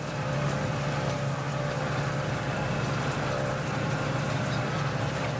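Case IH Puma 260 tractor's six-cylinder diesel engine running steadily under ploughing load, heard from inside the cab. It swells slightly about half a second in, then holds an even drone.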